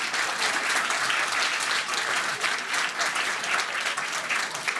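Theatre audience applauding, a dense steady patter of many hands clapping that dies away at the very end.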